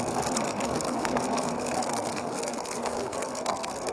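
Steady outdoor background noise with faint, distant voices calling out now and then.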